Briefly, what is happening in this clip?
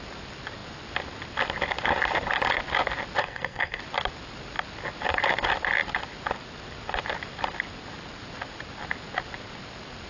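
Irregular clicks, scrapes and crackles from an underwater camera moving through shallow lake water near the bottom. They come in clusters with quieter gaps between.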